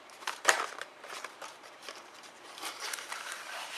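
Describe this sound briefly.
Cardboard and paper packaging handled by hand: a folded white cardboard insert lifted out of a tablet box and opened.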